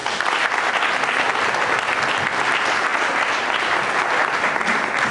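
Audience applauding a speech, with many hands clapping together. It starts abruptly, holds steady, and eases off near the end.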